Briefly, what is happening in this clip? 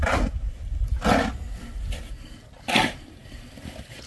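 Metal cooking pots and utensils being handled.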